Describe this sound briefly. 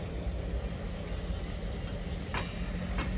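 Passenger train running on the rails.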